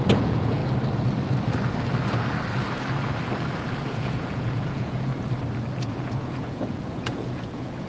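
Steady road and engine noise heard inside a moving car: tyres running on the road with a low hum beneath, and a few faint clicks.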